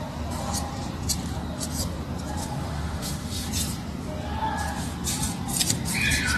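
Folded paper units of a 3D origami model rustling and crinkling as they are handled and pressed into place: faint, irregular crisp clicks and scratches. A short falling chirp sounds near the end.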